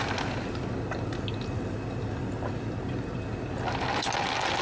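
A low steady car-interior hum. About four seconds in, a rustling, slurping noise with a few sharp clicks comes up as an iced drink in a plastic cup is sipped through a straw.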